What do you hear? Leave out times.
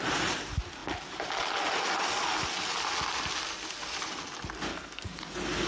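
Unshelled groundnuts (peanuts in the shell) pouring from a sack into a plastic tub.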